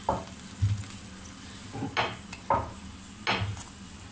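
Wooden spatula pressing and knocking on a garlic paratha in a non-stick tawa, about five short knocks, the ones near the middle and near the end the loudest. The paratha is being pressed down so that it puffs up.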